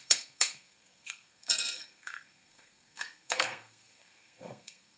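Metal spoon knocking and clinking against a glass mixing bowl: a string of sharp separate taps, with one longer ringing clink about two seconds in.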